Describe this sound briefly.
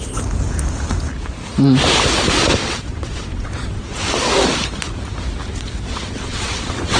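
Rustling and crinkling right at the phone's microphone.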